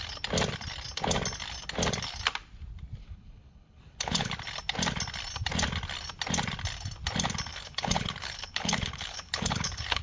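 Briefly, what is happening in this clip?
A two-stroke gas chainsaw with water in it.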